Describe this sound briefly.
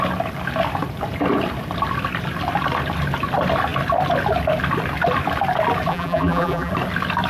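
Soapy water splashing, trickling and dripping in a plastic basin as an abacus part is washed by hand, with scattered light knocks of the part against the basin.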